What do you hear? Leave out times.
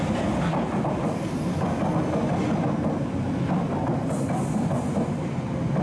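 London Underground Piccadilly line 1973 Stock train pulling into the platform over curved track and slowing: a steady rumble of wheels on rail with wheel squeal.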